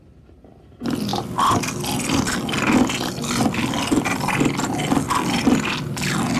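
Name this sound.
chewing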